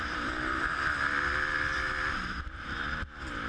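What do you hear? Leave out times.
Honda motocross bike's engine heard from the rider's own helmet camera, revving up and down over and over as the throttle opens and closes through turns and straights, with a few brief dips in level. Steady wind noise on the microphone runs underneath.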